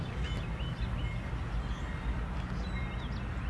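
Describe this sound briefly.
Norfolk Southern diesel freight locomotives running as they pull a double-stack train past, a steady low engine rumble. Light clicks of wheels over the track and scattered short high chirps sit on top of it.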